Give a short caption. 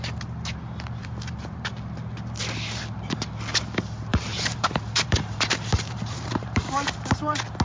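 Basketball dribbled on a concrete court: a long run of sharp, irregular bounces, with shoe scuffs and footsteps.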